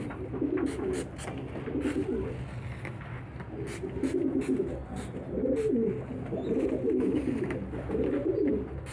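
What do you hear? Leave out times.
Homing-pigeon squabs giving low cooing calls in many short, repeated bouts. Faint, sharp, short hisses of a hand spray bottle come in between the calls.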